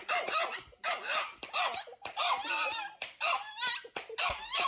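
Small dog barking over and over at hand clapping, with sharp claps about twice a second between and over the barks.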